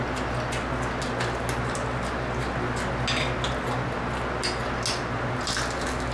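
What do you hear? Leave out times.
Close-miked chewing of crispy fried croaker fish: wet mouth clicks and lip smacks.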